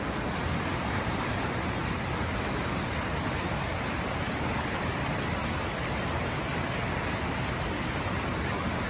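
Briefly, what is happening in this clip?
Creek water rushing and splashing in small cascades over rock ledges and boulders: a steady, even rush.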